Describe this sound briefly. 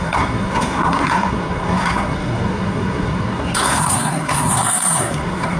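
A kitten batting the ball in a Catit Design Senses Speed Circuit: a run of light plastic clicks and knocks.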